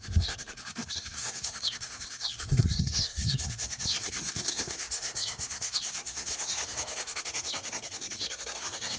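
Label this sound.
pencil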